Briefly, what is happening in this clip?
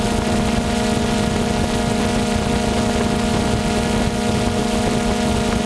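DJI Phantom 2 quadcopter's motors and propellers spinning at a steady speed: an even, unchanging hum with several steady tones above it and a windy hiss.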